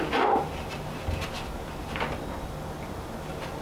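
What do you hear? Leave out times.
A few separate knocks and clinks as a hand plane and small tools are handled and set down on a wooden countertop.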